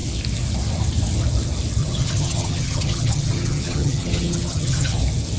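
Seawater running steadily into an earthen crab pond through an opened inlet gate.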